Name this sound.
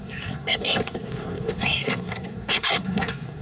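finch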